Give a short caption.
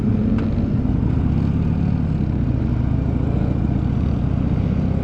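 Harley-Davidson Sportster's air-cooled V-twin engine running under way, heard from the rider's seat. The sound is steady.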